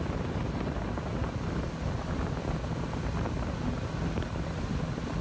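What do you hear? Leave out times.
Speedboat engine running at cruising speed with a steady low drone, over the rush of the boat's wake and wind buffeting the microphone.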